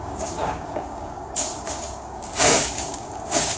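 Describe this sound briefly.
Wood handsaw cutting through set two-part polyurethane foam, rough-shaping it with repeated back-and-forth strokes.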